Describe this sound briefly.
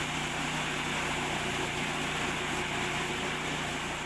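Small engine driving a mini corn sheller, running steadily under load as corn cobs are fed through, with a dense continuous noise from the threshing.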